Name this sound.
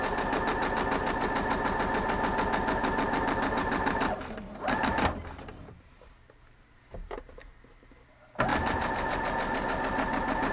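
sewing machine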